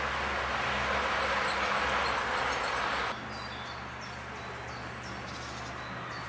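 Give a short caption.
Outdoor ambience: a steady rushing background noise with a low rumble and a few faint bird chirps.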